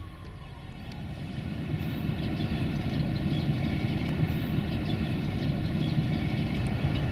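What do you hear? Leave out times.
An approaching Softronic Transmontana (class 480) electric locomotive.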